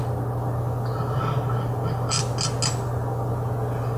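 Variable autotransformer (Variac) humming steadily under a lamp load, with a few light clicks from its knob being turned, three of them close together about halfway through.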